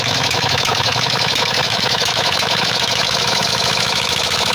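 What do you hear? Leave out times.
Small single-cylinder diesel engine running steadily.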